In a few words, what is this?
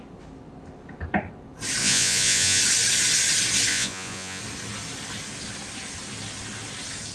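faucet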